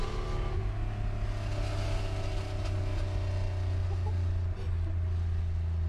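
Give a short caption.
A vehicle's engine heard from inside the cabin while accelerating, its pitch rising.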